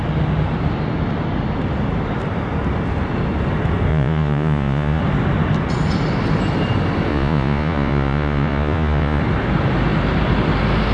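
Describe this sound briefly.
Steady city street noise: traffic on a wide avenue, with a constant low hum and no single event standing out.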